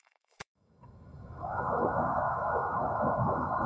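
A second of near silence with a single click, then steady road noise inside a moving coach fades in over about a second and holds as a low, even rumble.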